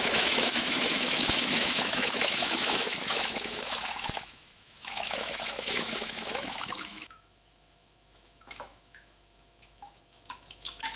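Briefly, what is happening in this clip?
Wort poured from a pot through a metal mesh strainer into a plastic fermenting bucket.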